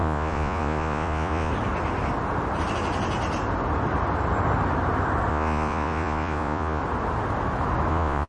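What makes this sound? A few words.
birds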